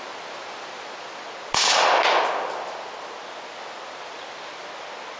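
A single shot from a 10.5-inch-barrel .300 Blackout pistol firing a subsonic round, about two seconds in, with a tail that dies away over about a second. A fainter sharp crack follows about half a second after the shot.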